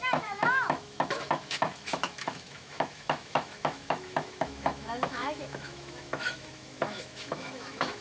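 Cleaver chopping on a round wooden chopping board, a rapid run of sharp chops, about three to four a second.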